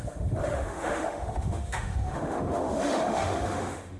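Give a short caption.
Skateboard rolling over concrete paving tiles, its wheels making a rough rumble, broken by several sharp clacks of the board.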